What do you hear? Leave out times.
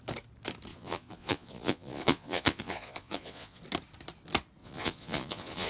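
Skate wheels rolling and knocking on a rough concrete path: a rapid, irregular run of clicks and clacks.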